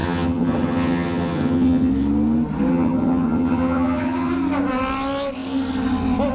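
Motorcycle engine pulling under way, its pitch climbing for about three seconds in the middle before holding steady.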